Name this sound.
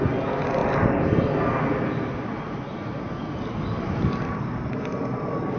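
ambient noise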